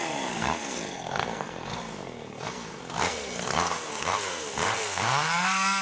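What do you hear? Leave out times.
Two-stroke chainsaw cutting through the limbs of a felled tree, its engine revving up under the throttle and dropping back again and again.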